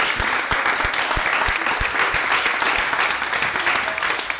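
A small crowd applauding, the clapping dense and loud, with low thumps about three times a second underneath.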